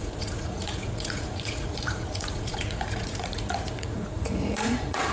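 Spoon stirring a watery garlic and spice seasoning mixture in a plastic bowl, with small liquid splashes and light clicks. Near the end there are two louder knocks, about a third of a second apart.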